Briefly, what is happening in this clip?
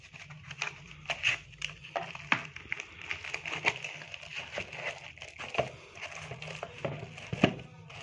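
Cellophane-wrapped receivers and their foam packaging being handled: crinkling plastic with scattered sharp clicks and taps.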